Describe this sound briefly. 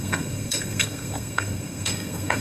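Steel spoon clinking against a ceramic plate as soaked dahi vadas are turned in thinned curd.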